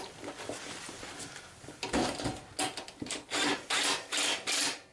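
Cordless drill/driver running a screw into the ATV's rear rack mount in a string of short bursts, a couple a second, starting about two seconds in.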